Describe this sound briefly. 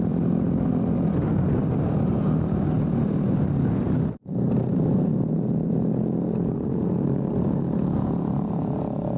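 Motorcycle engine running steadily while riding among a group of other motorcycles, mixed with wind rushing over the microphone.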